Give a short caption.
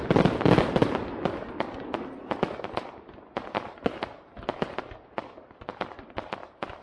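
Aerial fireworks display.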